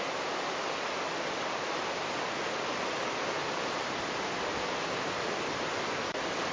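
Fast, boulder-strewn mountain river rushing over rocks and rapids, a steady, even rush of water with no breaks.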